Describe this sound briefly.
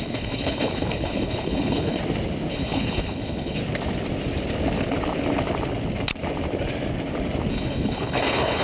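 Mountain bike riding downhill over a rough trail of leaves and loose stone: a steady rumble of tyres and rattling bike, with wind buffeting the microphone.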